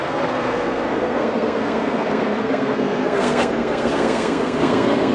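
Pack of NASCAR Cup Series stock cars with V8 engines running flat out in a tight draft, a steady, dense engine drone that grows slightly louder. Two short sharp noises cut in about three seconds in, during the multi-car wreck.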